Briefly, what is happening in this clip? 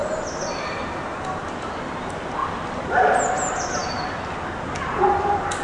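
Park ambience: small birds giving thin, high, falling chirps.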